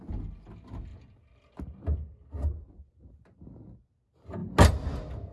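1990 Chevrolet Camaro hood being lowered, with a few soft knocks as it is handled, then slammed shut about four and a half seconds in with one loud metallic bang, latching on the first click.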